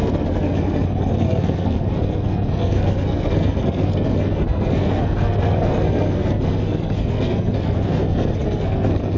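The S&S 111 cubic-inch V-twin of a 2006 American Ironhorse Texas Chopper running steadily at freeway cruising speed, heard from the rider's seat. It comes as a steady low drone under a continuous rush of wind and road noise.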